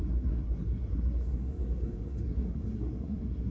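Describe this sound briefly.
Cabin noise inside a KLM Boeing 737-700 on the ground after landing: a steady low rumble from its CFM56-7B engines at idle, heard through the fuselage.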